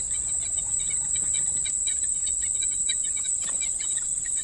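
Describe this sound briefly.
Steady high-pitched chorus of insects at dusk, one unbroken shrill tone with faint pulsing beneath it.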